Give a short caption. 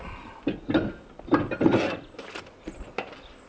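Irregular knocks and metallic clinks as a 35-inch mud-terrain spare tyre on its wheel is lifted and fitted onto a tire carrier's lug studs, with wind rumbling on the microphone.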